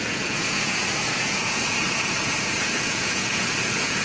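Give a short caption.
Heavy storm rain pouring onto the ground, with muddy runoff water flowing.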